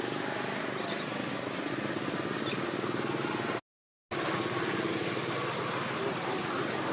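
Steady outdoor background noise with a low hum and a few faint high-pitched squeaks. The sound drops out completely for about half a second about three and a half seconds in.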